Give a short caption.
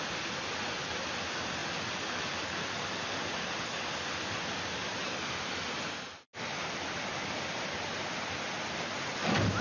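Waterfall cascading over rocks.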